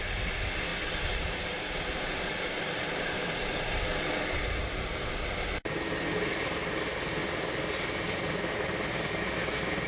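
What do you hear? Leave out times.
Airbus H145 police helicopter running with its twin turbines and rotor turning: a loud, steady high turbine whine over the rotor's low rumble, broken by two abrupt cuts.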